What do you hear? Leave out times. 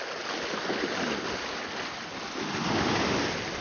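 Shallow surf washing up and back over the sand, with wind buffeting the microphone.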